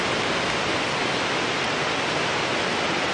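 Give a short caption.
Steady rush of running water, like a nearby stream.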